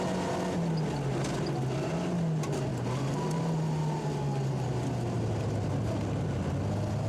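Rally car engine heard from inside the cabin, running hard under load, its note dipping about half a second in, rising briefly, then falling slowly through the second half as the car eases off. A few sharp ticks sound over it.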